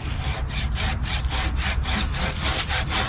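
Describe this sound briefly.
Surform-style rasp plane (a plane with a grater-like face instead of a blade) scraping across a wooden bench top in quick, even back-and-forth strokes, shaving it flat.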